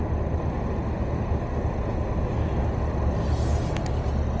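Pickup truck engine idling with a steady low rumble. A few faint clicks come near the end.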